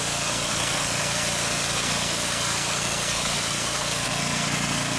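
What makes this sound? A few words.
water pump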